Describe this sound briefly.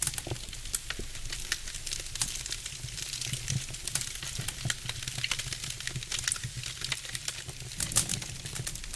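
Wood fire crackling in a fireplace: logs burning with irregular pops and snaps over a low steady rumble.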